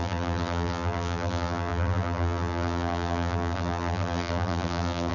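Side-by-side ATV engine running steadily while driving over a dirt track, heard from inside the open cab, with scattered light rattles and knocks.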